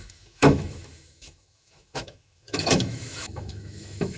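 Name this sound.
elevator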